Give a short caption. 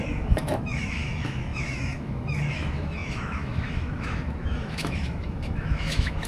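Birds calling.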